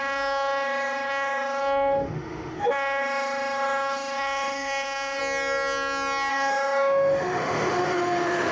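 Conrail diesel freight locomotive's horn blowing a steady multi-tone chord, breaking off about one and a half seconds in. A horn sounds again for about four more seconds, then gives way to the steady noise of the train passing close by.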